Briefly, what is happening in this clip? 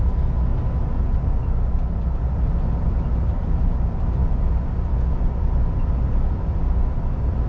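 MAN TGX semi truck driving at a steady speed: an even low engine and road rumble with a thin steady whine above it.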